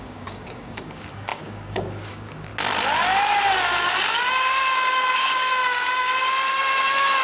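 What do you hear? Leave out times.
Electric drill with a titanium bit drilling out a broken, rust-seized stainless bolt in the steel body of a 1982 Land Rover Series III. After a few light clicks.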